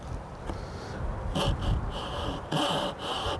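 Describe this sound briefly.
Coping saw with a thin blade cutting by hand through MDF baseboard along a cope line.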